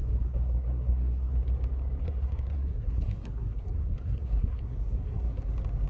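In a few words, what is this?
car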